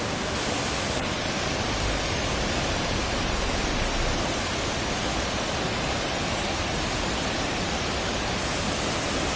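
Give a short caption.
Waterfall pouring over rock into a pool: a steady, unbroken rush of falling water.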